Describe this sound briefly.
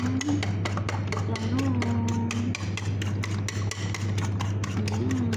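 Fork beating eggs in a bowl.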